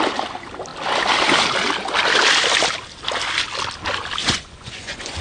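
Water splashing and sloshing as a person wades through a shallow lily pond, hauling a woven bamboo fishing basket through the water. The sound is loudest in the first few seconds, then breaks up into smaller splashes and rustles.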